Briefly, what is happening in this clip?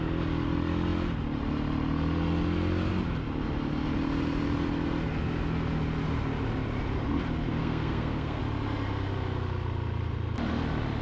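Fantic Caballero 500's single-cylinder four-stroke engine heard on board while riding, its pitch climbing and dropping several times as the rider works the throttle and gears.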